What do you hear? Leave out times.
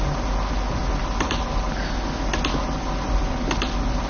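Computer mouse clicking.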